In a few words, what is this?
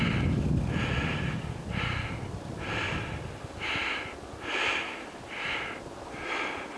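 breathing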